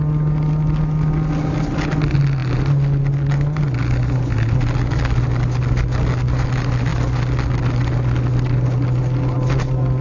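Honda Civic rally car's 1.6-litre four-cylinder engine driven hard on a special stage, heard from inside the cabin. Its pitch steps down about one and a half and three and a half seconds in as the car slows for a turn. A rough gravel-and-tyre noise runs under the engine through the corner, and the engine tone comes through clearer again near the end.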